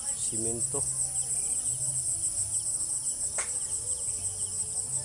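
Chorus of insects, crickets by the sound, making a steady, high-pitched, rapidly pulsing trill. A short falling whistle cuts through a little past halfway.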